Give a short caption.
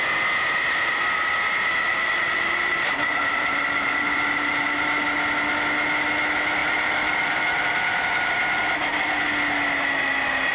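Porsche GT3 Cup race car's flat-six engine at racing speed, heard inside the cockpit.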